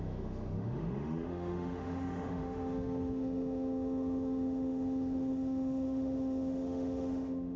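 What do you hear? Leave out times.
A small motorboat's engine running under way.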